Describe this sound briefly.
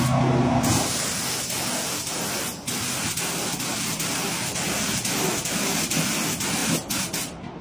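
Gravity-feed air spray gun hissing steadily as it sprays base coat. The hiss cuts out briefly several times as the trigger is let go between passes.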